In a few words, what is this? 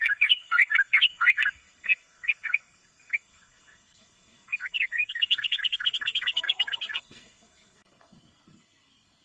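bulbul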